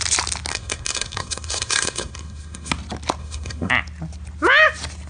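Foil Pokémon booster pack being torn open and crinkled, a dense crackle for the first two seconds that then dies down. Near the end, a short voiced 'oh'-like sound, the loudest moment.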